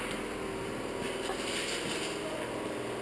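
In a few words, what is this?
hiss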